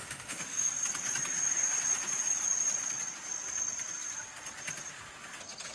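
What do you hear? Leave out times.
Ride-on miniature park train running along its narrow track, with a steady high whine over the running noise.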